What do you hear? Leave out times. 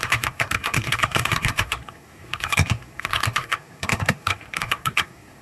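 Typing on a KBDFans 60% wooden-case mechanical keyboard with Gateron Yellow linear switches mounted without a plate: fast, continuous keystrokes with a few short pauses.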